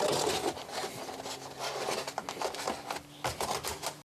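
Styrofoam battery cover being pushed down into place, foam rubbing and scraping against the parts beneath it with a run of small clicks and knocks. The sound cuts off abruptly near the end.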